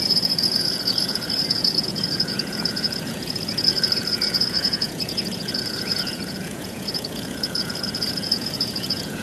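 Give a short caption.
Steady high-pitched insect trilling.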